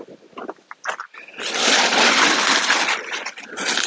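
Sunflower leaves and stalks rustling and crunching as they are handled, with a dense rustle lasting about a second and a half in the middle among lighter scattered crackles.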